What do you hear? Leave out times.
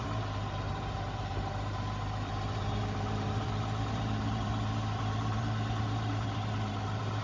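Hyundai dump truck's diesel engine running as it backs up.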